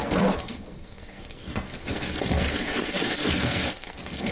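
A knock about half a second in, then the crinkling and rustling of a plastic Ziploc freezer bag full of frozen sliced leeks being handled.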